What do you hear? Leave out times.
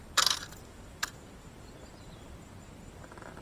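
Fishing rods and baitcasting reels being handled in a kayak.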